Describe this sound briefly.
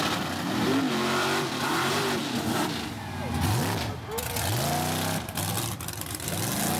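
Mud-bog trucks' engines revving in repeated rising and falling surges, with people's voices shouting over them.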